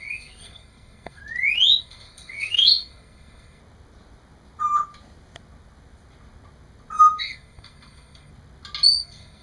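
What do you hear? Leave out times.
African grey parrot whistling and chirping.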